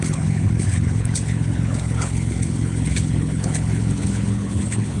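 A car engine idling close by, a steady low hum. Footsteps crunch in snow and slush over it, about two a second.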